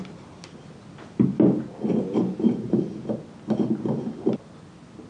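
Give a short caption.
Hands unpacking a cosmetic bottle from a cardboard box on a wooden table.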